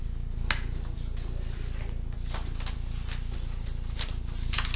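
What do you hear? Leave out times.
Large mounted drawing boards being handled and swapped on an easel.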